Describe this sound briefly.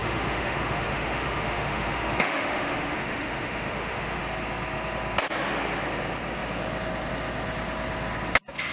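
Steady hum of machinery during contact wire replacement on a rigid overhead conductor rail.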